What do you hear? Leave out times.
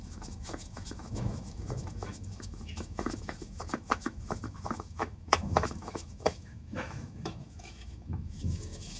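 Used oil filter on a Nissan Micra K12 petrol engine being turned off its thread by a nitrile-gloved hand: irregular rubbing, scratching and small clicks of glove and canister.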